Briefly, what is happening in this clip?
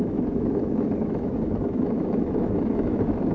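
A downhill gravity kart, which has no engine, rolling fast over an asphalt track: a steady noise of wheels on pavement and wind.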